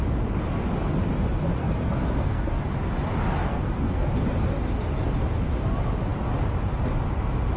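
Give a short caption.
Steady wind rush buffeting the microphone, with road and tyre noise, from an electric motorcycle riding at road speed. No engine note is heard.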